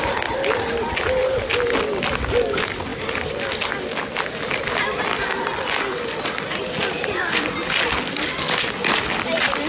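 Footsteps crunching on a gravel path at walking pace, with indistinct voices of people talking in the background.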